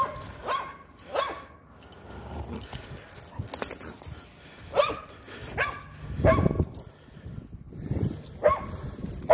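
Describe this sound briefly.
A dog barking repeatedly.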